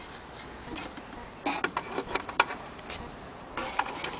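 Irregular clicks and knocks from hands handling the wooden case of an antique German wall clock, some coming in quick clusters.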